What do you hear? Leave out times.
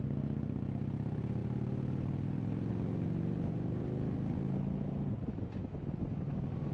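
Harley-Davidson V-twin motorcycle engine running under way on a mountain road.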